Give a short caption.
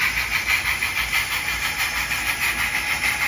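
Model train running on the layout's track: its wheels click along in a quick, even rhythm over a steady running noise, slowly fading as it moves away.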